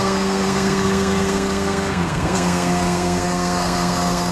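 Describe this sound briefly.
2009 Kawasaki Ninja ZX-6R's inline-four engine running at a steady high pitch while cruising at freeway speed, over wind and road noise.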